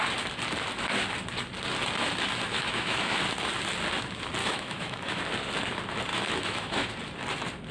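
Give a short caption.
Black plastic mailer bag crinkling and rustling as it is opened and clothes are pulled out of it.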